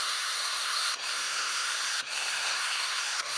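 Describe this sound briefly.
Cordless drill/driver running at speed as screws are driven through a thin plywood template into MDF.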